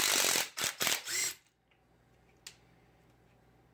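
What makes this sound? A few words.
impact wrench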